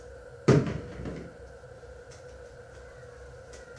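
A single loud knock or bang about three-quarters of a second in, ringing briefly, over a steady background hum.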